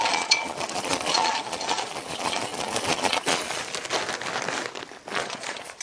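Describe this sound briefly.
Hardwood lump charcoal clattering as it is poured from a paper bag into a Weber kettle grill.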